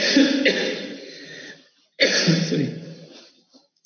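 A person coughing and clearing the throat in two bouts, the second starting about two seconds in, each loud at first and then fading.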